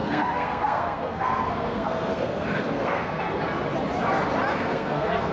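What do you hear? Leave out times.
Dogs barking and yipping in short calls throughout, over the continuous chatter of a crowd.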